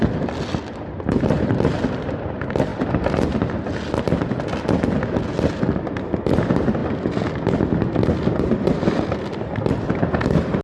Sound effects > Natural elements and explosions
close fireworks
Fireworks exploding in close area.
close, explosion, fireworks